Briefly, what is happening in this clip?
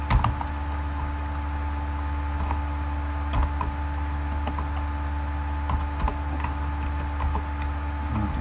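Computer keyboard keys clicking in scattered, irregular keystrokes as code is typed, over a steady electrical hum.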